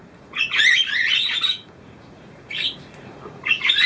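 Small pet parrots in an aviary chattering and squawking in high, warbling calls. There is one long burst of about a second starting half a second in, then shorter calls near three seconds and again at the end.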